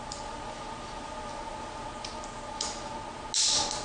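Small clicks of a helmet chin strap and its fastener being adjusted and done up at the chin, over a faint steady hum. A single louder, brief snap of the strap hardware comes about three and a half seconds in.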